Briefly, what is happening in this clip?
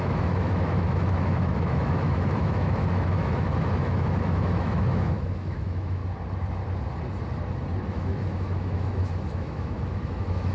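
Cabin noise of a TGV high-speed train running at speed.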